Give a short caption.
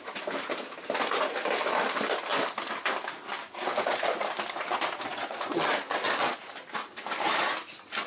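Grand Basset Griffon Vendéen puppies tugging and chewing at an empty kibble bag, the bag rustling and crinkling in irregular bursts.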